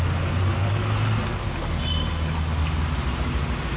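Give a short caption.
Steady low rumble throughout.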